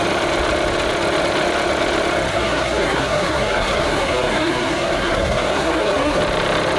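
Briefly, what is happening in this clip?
Mini Cooper Countryman R60's four-cylinder engine idling steadily with the heater on full, warming up while its refilled coolant system bleeds itself.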